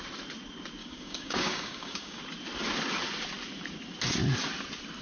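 Rustling and brushing in forest undergrowth, with a sharp scuff about a second in and a louder knock or bump just before the end.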